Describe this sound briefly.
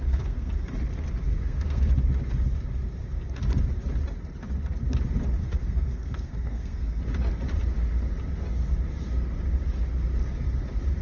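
A Jeep driving over a sandy dirt track, heard from inside the cab: a steady low rumble of engine and tyres, with a few faint knocks from bumps.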